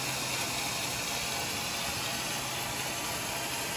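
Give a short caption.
Large band sawmill running.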